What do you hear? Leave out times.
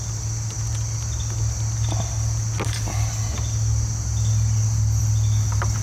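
Insects chirping outdoors.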